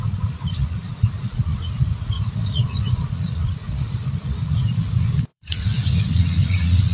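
Outdoor background noise: a low uneven rumble under a thin steady high whine, with scattered faint chirps. The sound cuts out completely for a moment about five seconds in.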